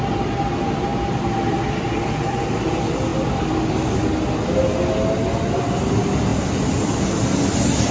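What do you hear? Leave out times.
Kintetsu 1250 series electric train pulling away: its Hitachi GTO-VVVF traction inverter and motors whine in several tones that rise slowly in pitch as the train gathers speed, over growing wheel-on-rail noise.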